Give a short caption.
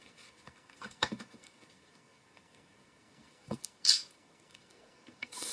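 Cordless drill/driver running screws in to mount a subwoofer on its enclosure.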